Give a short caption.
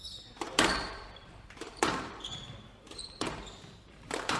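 Squash rally.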